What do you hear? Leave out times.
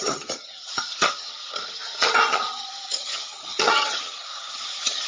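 Aloo gobi (potato and cauliflower) frying over a high gas flame in a steel kadhai, sizzling steadily while a spatula scrapes and knocks against the pan.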